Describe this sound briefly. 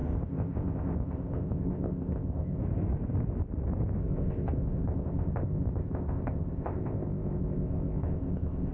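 Loud, steady rumble and rush of a moving train heard from an open carriage door, with a freight train of tank wagons passing on the next track and wind on the microphone. Voices can be heard over it.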